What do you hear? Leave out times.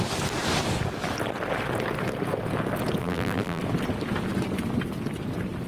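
Wind buffeting the microphone: a steady rough rushing.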